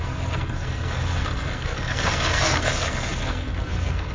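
Wind buffeting the microphone with a steady low rumble, over the running of a Losi Mini JRXT 1/16-scale RC truck's brushed electric motor and its tyres on dry dirt; the hiss swells about two seconds in, then eases.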